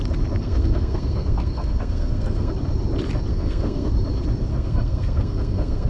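A husky panting steadily while on the move, heard up close, with a low jostling rumble and light clicks throughout.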